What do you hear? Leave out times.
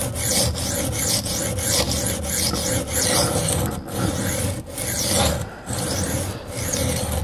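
Steel knife blade scraped back and forth across a cheap sharpening stone in a run of repeated strokes, with finger pressure on the blade: freehand sharpening to grind the edge bevel flat.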